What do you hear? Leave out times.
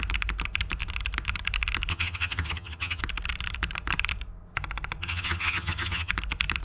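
Fast, continuous typing on a KeebsforAll Freebird TKL mechanical keyboard: lubed Gazzew Boba U4T tactile switches on an FR4 plate in a gummy O-ring mount, under GMK Space Cadet keycaps, giving a dense clatter of keystrokes without the hollow ping the board had before the gummy O-ring.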